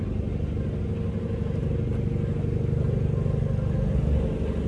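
Engine of approaching landscaping equipment, running steadily and growing gradually louder. There is a short sharp hiss just before the end.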